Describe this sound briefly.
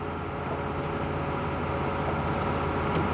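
Heavy diesel engine of a mobile crane running steadily under load as it hoists an overturned concrete pump truck.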